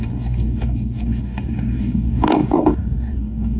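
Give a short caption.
Handling noises from hand tools and metal parts: scattered light clicks and taps.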